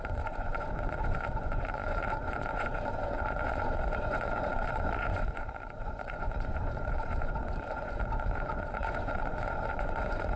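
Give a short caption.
Wind rushing over the microphone of a bicycle-mounted dashcam during a ride, with rolling noise and a steady whine underneath.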